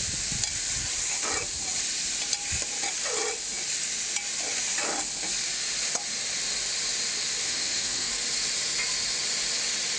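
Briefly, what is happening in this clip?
Chicken and onions sizzling as they fry in an open aluminium pressure cooker.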